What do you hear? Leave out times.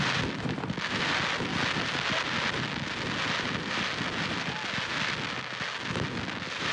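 Fireworks display: a dense, pulsing crackle and hiss from glittering gold shells bursting overhead.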